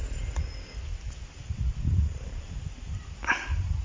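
Wind rumbling on the microphone, with a dog barking once near the end.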